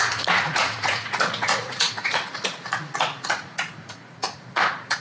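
Scattered applause from a small audience: separate claps, a few a second, thinning out and fading, with a last louder clap near the end.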